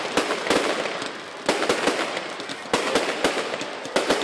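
Aerial fireworks display going off: a loud, irregular run of sharp bangs and crackles in quick succession, in volleys with short lulls between them.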